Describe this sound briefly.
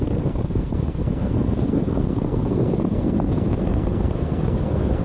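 Rushing airflow buffeting the microphone of a flexwing microlight trike gliding with its engine stopped. It makes a loud, steady wind noise, with no engine sound.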